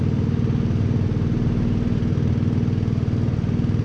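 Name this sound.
boat engine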